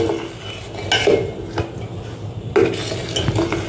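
Steel ladle stirring thin pearl millet porridge in a steel pot, clinking against the pot a few times, the loudest about a second in and near three seconds.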